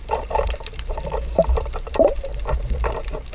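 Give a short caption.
Underwater noise picked up by an action camera: a low rumble of water moving against the housing, with scattered clicks and crackles.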